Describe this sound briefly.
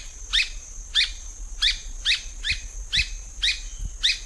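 Rusty-backed spinetail (Cranioleuca vulpina) singing.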